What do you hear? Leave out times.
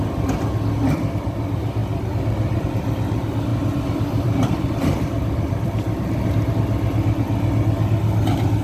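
Diesel engines of a truck-mounted concrete pump and a self-loading concrete mixer running steadily as concrete is fed into the pump.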